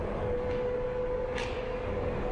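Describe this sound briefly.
Lamborghini Aventador SV Roadster's V12 engine with a Brilliant aftermarket exhaust, heard from the open cabin while it drives through a tunnel, the echo filling the sound.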